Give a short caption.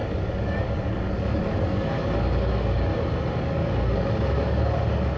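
City bus driving, heard from inside the passenger cabin.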